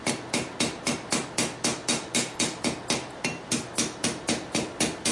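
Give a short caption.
Hand hammer striking a red-hot railroad spike on a steel anvil, shaping the forged lion head.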